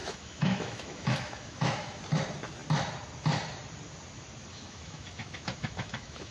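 Six dull knocks about half a second apart, as something is pounded at ground level while a trap is being set. They are followed by faint rustling and small clicks in dry leaf litter.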